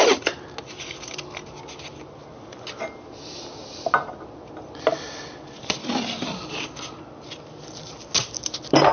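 Blue masking tape being pulled off the roll, torn and pressed down: a run of short rips and rustles, with a sharp click and the loudest rip near the end.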